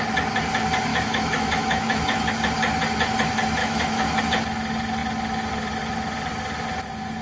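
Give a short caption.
Wood lathe running with a small oak barrel blank spinning.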